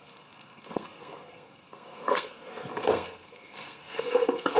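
Handling noise from an Apple external 3.5-inch floppy drive and its cable being turned over on bubble wrap: short rustles and knocks about two and three seconds in, then a longer rustle near the end.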